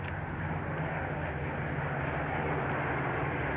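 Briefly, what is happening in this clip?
A Bristol Blenheim and three Hawker Hurricanes pass overhead in formation, their piston engines droning steadily.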